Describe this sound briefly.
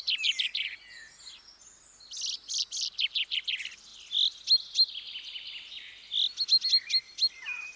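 Several small songbirds chirping and singing in dense, overlapping high-pitched phrases.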